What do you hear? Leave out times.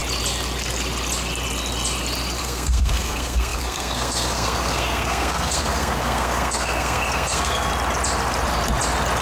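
Outdoor ambience: a steady background hiss with faint, short bird chirps scattered through it. A few low thumps.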